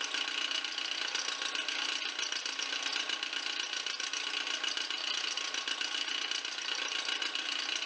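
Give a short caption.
Milling machine running steadily as a quarter-inch ball-nose end mill cuts a drive-dog notch into a round metal arbor. There is an even, constant whine of several steady tones from the spindle drive.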